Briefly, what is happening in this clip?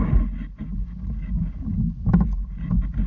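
Wind buffeting the microphone over water splashing and rushing along the hulls of a Hobie sailing kayak trimaran under sail in choppy sea.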